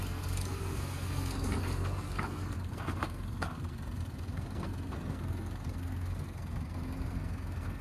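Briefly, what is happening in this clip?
JCB 3DX backhoe loader's diesel engine running steadily while the backhoe bucket digs into earth.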